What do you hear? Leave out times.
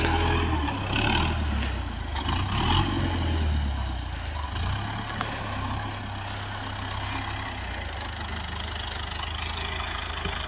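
Fiat 640 DT tractor's four-cylinder diesel engine running steadily under load while pulling a reversible plough through the soil.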